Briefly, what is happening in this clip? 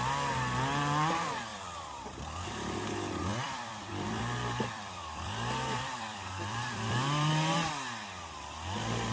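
Poulan Pro 5020 two-stroke chainsaw cutting pine branches.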